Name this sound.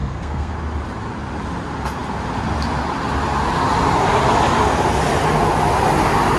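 car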